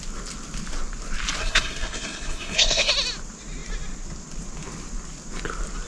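A Himalayan goat bleats once, a quavering call that starts about one and a half seconds in and lasts about a second and a half, with a few small knocks around it.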